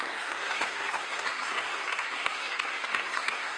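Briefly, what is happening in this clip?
Loud audience applause: many people clapping at once in a dense, steady patter.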